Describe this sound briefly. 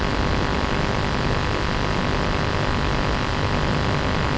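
Steady hiss with a buzzing hum from an old analogue camcorder recording, unchanging throughout.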